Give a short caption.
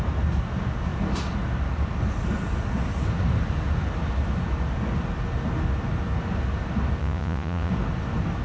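E129 series electric multiple unit running between stations, heard from inside the car: a steady low rumble of wheels on rail.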